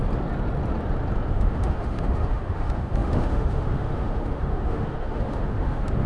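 Motorcycle engine running steadily at low road speed, mixed with a loud, low wind rumble on the camera microphone.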